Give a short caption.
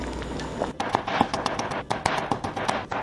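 A pot of hot and sour soup bubbling at a simmer.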